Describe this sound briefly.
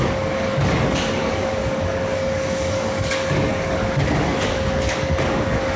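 A high-frequency induction brazing machine running with a steady whine.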